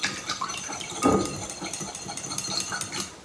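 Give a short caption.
Mango juice poured from a glass into a bowl of warm dissolved jelly.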